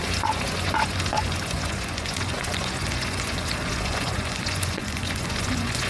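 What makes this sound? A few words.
frying food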